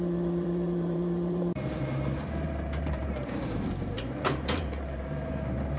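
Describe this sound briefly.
Diesel engine of a John Deere compact track loader running steadily as it lifts large square hay bales onto a stack, with a couple of sharp clanks.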